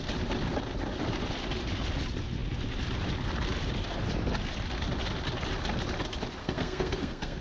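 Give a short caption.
Riding noise from an electric mountain bike descending a wet trail: wind rushing over the microphone, with tyre noise and rattle from the bike.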